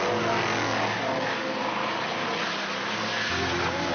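Car engines revving and running loud, with a steady hiss over them.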